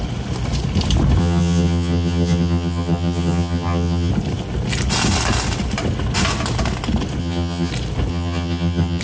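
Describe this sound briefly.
A few sharp clicks.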